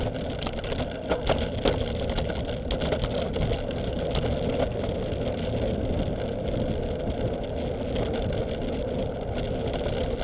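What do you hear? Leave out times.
A cyclocross bike ridden fast over rough ground, heard through a camera mounted on the bike: a steady rolling rumble of tyres and drivetrain with scattered knocks and rattles over bumps.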